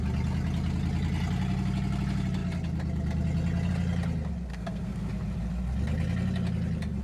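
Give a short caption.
Lifted Jeep Grand Cherokee's engine running at low revs under light, cautious throttle as the truck crawls through deep mud and water, its pitch rising and falling gently several times.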